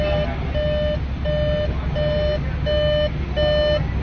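Car parking-sensor warning beeping: short beeps at one steady mid pitch, evenly spaced, about seven in four seconds, over a low steady hum. The beeping signals an obstacle detected behind the car in reverse.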